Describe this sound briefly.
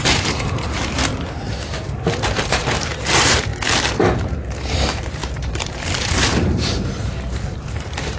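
Plastic bag crinkling and rustling in irregular crackles as raw marinated chicken drumsticks are pulled out of it by hand.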